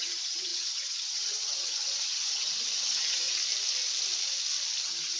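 Flour-battered pork belly deep-frying in hot oil in a wok, a steady sizzle.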